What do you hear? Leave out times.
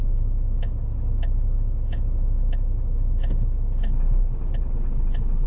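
Diesel engine of a rigid HGV lorry running slowly, heard from inside the cab as a steady low rumble.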